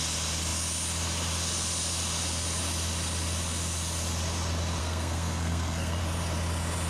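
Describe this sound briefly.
AW169 twin-turbine helicopter hovering and hover-taxiing low.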